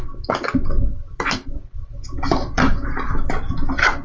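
Pokémon trading cards being flipped through by hand, the cards snapping and sliding against each other in a string of light, irregularly spaced clicks.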